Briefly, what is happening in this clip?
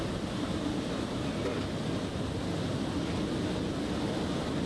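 Metro station escalator running while being ridden: a steady mechanical rumble and hum, with a few sharp clicks.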